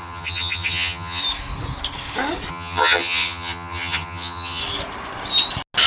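Small birds chirping in the background, with a quick run of light clicks about half a second in and two short rising squeaks around the middle.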